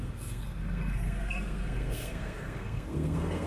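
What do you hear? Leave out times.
Motorcycle engine running with road and wind noise while riding, a steady low rumble.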